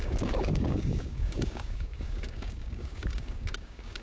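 Mountain bike riding a singletrack trail: the tyres and frame knock and rattle over bumps, with wind rumbling on the camera's microphone. The knocks come thickest in the first second and a half, then ease to scattered clicks.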